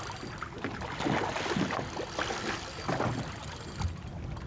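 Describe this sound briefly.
Irregular water splashing and sloshing at the side of a small boat as a big red drum on the line thrashes at the surface.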